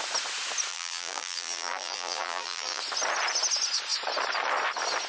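A large flock of seagulls calling, many overlapping calls, with a run of high, rapid chirps in the middle.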